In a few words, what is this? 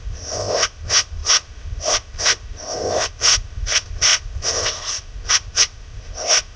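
palette knife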